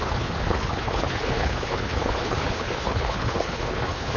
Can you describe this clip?
Soundscapes > Nature
This is the sound of a light rain storm on the Atlantic coast in Castine, Maine. This was recorded during the late evening in mid-July, around 22:00h. The rain is falling onto a wooden porch, and the sound of the water hitting the furniture cushions is predominant. In the background, the rain can be heard falling on other trees and structures in the backyard. Way in the distance, you can hear the slight sound of the ocean, which was relatively calm that night. The mics are the A-10’s onboard pair, in an XY configuration. This was recorded from an open window, about 4 meters above the porch. The weather was cool in the low 20s celsius, humid, still, and raining.